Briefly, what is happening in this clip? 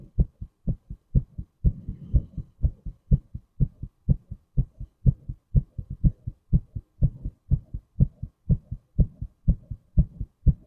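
A man's heartbeat, close up: a steady, even rhythm of low thumps.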